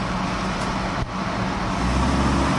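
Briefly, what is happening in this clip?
Land Rover Series pickup's engine revving hard under load as it drives through a muddy water hole, with its wheels spinning and throwing up mud and water.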